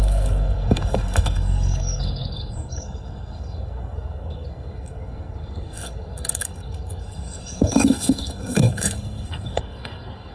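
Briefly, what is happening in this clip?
Small birds chirping in short, high bursts several times, over a faint background.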